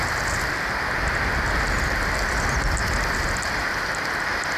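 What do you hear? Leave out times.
Snowstorm wind on an outdoor nest-cam microphone: a steady rushing hiss.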